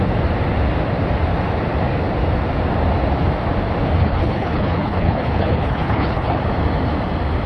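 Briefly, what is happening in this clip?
Container freight train running across a steel truss railway bridge.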